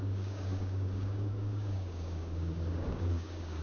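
A bay boat's outboard motor running at speed with a steady low hum, its pitch dipping slightly about halfway through, over the rush of water off the hull and wind on the microphone.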